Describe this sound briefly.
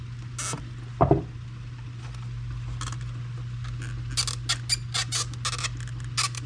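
Scattered clicks and taps of needle-nose pliers and hard plastic as the tabs on a Kawasaki KRX fuel pump module's filter foot are squeezed.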